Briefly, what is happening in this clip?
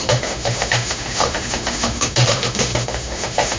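Wire whisk beating thick béchamel (white sauce) in a stainless steel pot.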